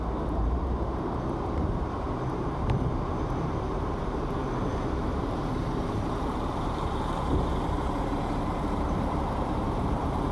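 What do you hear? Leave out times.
Hong Kong double-decker electric tram running along its street tracks, heard from the upper deck.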